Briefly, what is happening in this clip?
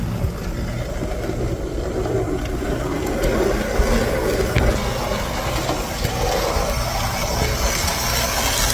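Märklin Z scale model diesel locomotive running on its track: the steady whir of its small electric motor and wheels over a low, steady hum.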